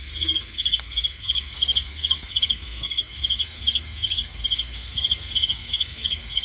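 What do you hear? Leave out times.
A night chorus of crickets and other insects.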